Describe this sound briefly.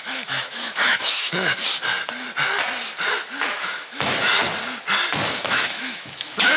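A man's voice making wordless creature noises: quick sniffs, gasps and short grunts one after another.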